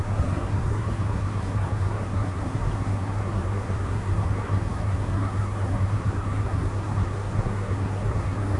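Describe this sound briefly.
Steady low hum with hiss underneath, unchanging throughout.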